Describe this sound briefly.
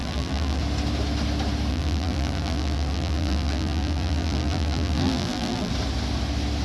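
Tractor-driven Dasmesh paddy thresher running steadily under load while paddy is fed into its drum.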